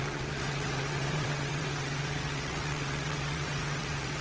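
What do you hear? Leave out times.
Christ GENIUS C160 rollover car wash running through its wash cycle: a steady machine hum under a constant, even hiss.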